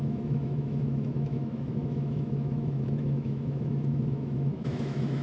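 Kobelco SK75SR excavator's diesel engine running at a steady drone, with a hiss coming in about four seconds in.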